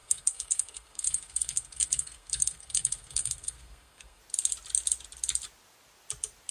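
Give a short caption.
Typing on a 60% mechanical keyboard with clicky Cherry MX Green switches: a fast, uneven stream of sharp key clicks and bottom-out clacks, broken by a few short pauses.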